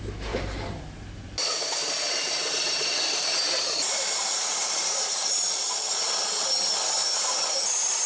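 Benchtop band saw cutting a wooden knife-handle blank: a steady high hiss with a faint whine that starts suddenly about one and a half seconds in and dies down near the end. Before it there is light handling of the wood block on the bench.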